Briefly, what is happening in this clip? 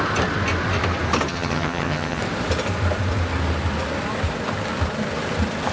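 Road traffic noise: vehicles running and passing, with a steady low engine hum.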